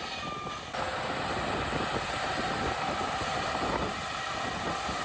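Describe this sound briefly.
Shantui crawler bulldozer at work: its diesel engine running under load with the steel tracks clattering and squealing in a steady mechanical din.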